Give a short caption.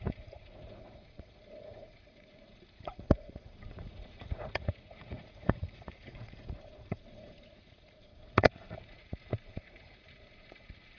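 Muffled underwater sound picked up by a submerged camera held by a snorkeler: a low water rumble with a faint steady hum and scattered sharp clicks and knocks.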